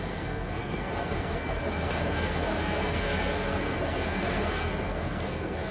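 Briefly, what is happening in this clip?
Cab sound of an EMD SD40-2 freight locomotive under way: the 16-cylinder two-stroke diesel drones steadily, with a high steady whine over it and the rumble of wheels on rail.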